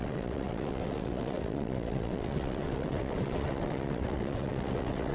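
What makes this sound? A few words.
ocean waves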